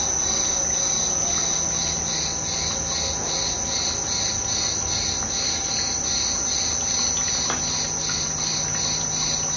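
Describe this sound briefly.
Loud, steady insect chirping, a continuous high trill with a regular pulse, over the low hum of a screw oil press's electric motor and gear reducer running while it presses safflower seed.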